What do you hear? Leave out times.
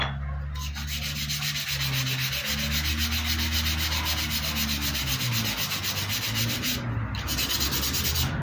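Hand sanding of a small wooden drawer pull with 120-grit sandpaper: quick back-and-forth strokes of paper rubbing on wood, broken by a few short pauses.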